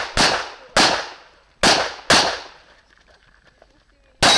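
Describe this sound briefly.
Pistol shots fired in quick pairs and short strings, about two dozen in all.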